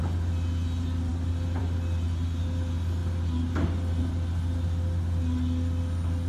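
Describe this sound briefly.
Sunward SWE210ELR long-reach excavator's diesel engine running steadily under load while digging in mud. A higher hum comes and goes over the drone, and a few sharp knocks ring out.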